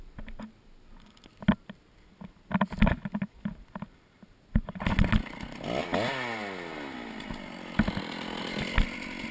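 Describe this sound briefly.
Scattered crunches and rustles.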